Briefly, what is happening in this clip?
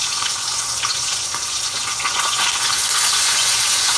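Two raw pork chops just starting to fry in oil in a nonstick pan: a steady sizzling hiss with scattered crackles and pops.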